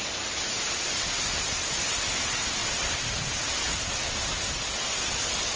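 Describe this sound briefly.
Waterfall pouring, a loud, steady rush of falling water.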